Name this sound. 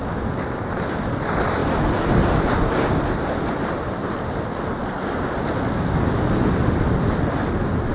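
model airplane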